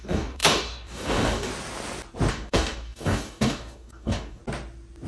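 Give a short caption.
Bed sheets rustling and swishing as they are handled, shaken out and spread over a bed.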